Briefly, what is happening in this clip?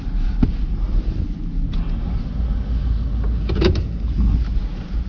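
Ford F-150 pickup truck's engine running as the truck pulls away slowly, heard from inside the cab as a steady low rumble, with a few light clicks and knocks from the cab.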